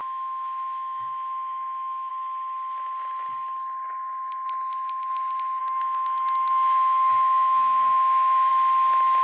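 NOAA Weather Radio 1050 Hz warning alarm tone from a Midland weather alert radio's speaker: one steady high tone about ten seconds long, signalling that a warning broadcast, here a special marine warning, follows. Around four and a half to six and a half seconds in there is a quick run of clicks from the radio's buttons, and the tone steps up louder.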